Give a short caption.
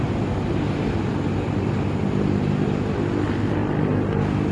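Twin Pratt & Whitney PW127M turboprops of an ATR 72-600 at takeoff power during the takeoff roll: a steady, low propeller drone.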